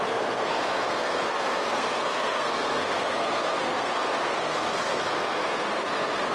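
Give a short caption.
Storm-driven surf breaking along the shore: a steady, even rush of waves with no single breaker standing out.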